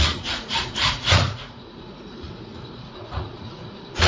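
A handheld tool worked in short, loud bursts against the shower valve's mounting: about five quick knocks or tool bursts in the first second and a half, then a couple more near the end.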